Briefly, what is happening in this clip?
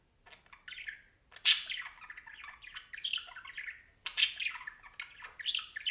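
Budgerigar chattering: a quick, continuous run of warbled chirps and chatter, broken by brief pauses. A few sharp, high squawks stand out above the rest.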